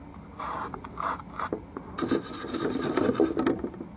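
Small paintbrush stroking and scrubbing paint onto stretched canvas: a few short scratchy strokes, then a closer run of strokes from about two seconds in.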